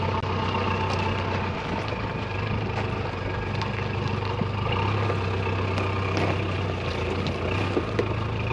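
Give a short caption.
Mitsubishi Shogun 4x4 crawling slowly over a rocky trail: its engine runs with a steady hum, with scattered clicks and crunches of stones under the tyres.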